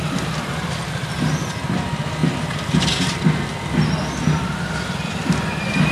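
Street noise around a marching procession: a low, continuous vehicle rumble with repeated low thumps about twice a second, and a short hiss about two and a half seconds in.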